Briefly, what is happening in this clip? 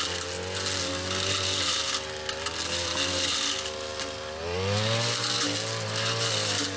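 Backpack brush cutter's small petrol engine running at high revs as its blade cuts through grass and vines.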